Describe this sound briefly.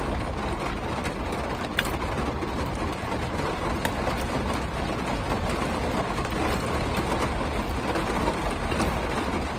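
Steady rain on the roof of a parked car, heard from inside the cabin, with a few sharper clicks of single drops.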